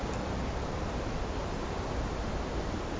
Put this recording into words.
Screeching tree/Vajkard/International Workshop of Art and Design/Zoom h4n